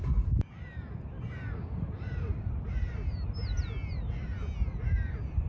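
Magellanic penguins calling: a quick run of repeated, arching calls, about two or three a second, with lower calls near the end. Wind buffets the microphone for a moment at the start.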